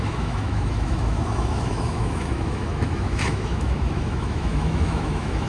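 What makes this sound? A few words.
rain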